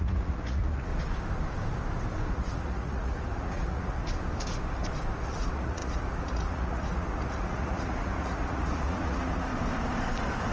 Montreal: Duluth and St. Urbain - Duluth and St. Urbain
Standing on the corner